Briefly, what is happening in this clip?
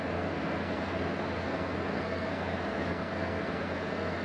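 Sightseeing boat's engine running steadily underway, heard on board as an unchanging drone with a fixed low hum.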